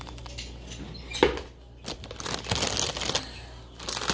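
A plastic candy bag crinkling as it is handled, in two stretches in the second half, after a single sharp click about one and a half seconds in.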